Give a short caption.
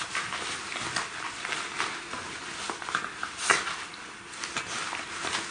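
Jack Russell Terrier puppies scuffling over a toy on a padded floor.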